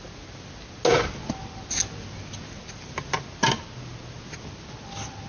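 A handful of sharp knocks and clacks as a stretching pole is handled and laid down on a paved path. The loudest comes about half a second in. A couple of the knocks leave a short ringing note.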